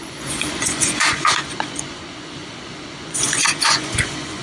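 A handful of small, sharp clicks and taps in two short clusters, about a second in and again past three seconds, with one more near the end, over a faint steady hum.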